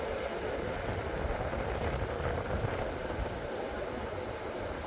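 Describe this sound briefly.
Rhaetian Railway metre-gauge train running, heard from an open carriage window: a steady rumble of wheels on rails.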